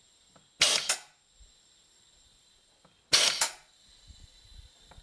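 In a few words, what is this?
gas booster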